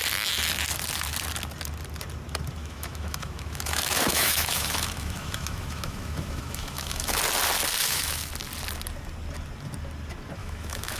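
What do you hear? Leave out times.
Car tyre rolling over packaged snacks, a package of crunchy cookies and a bag of chips, crushing them: crinkling plastic wrappers and crunching food.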